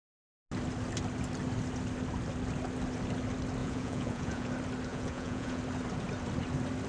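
Outboard motor of a small aluminium fishing boat running steadily under way, a constant hum over wind and water noise. It starts abruptly under a second in.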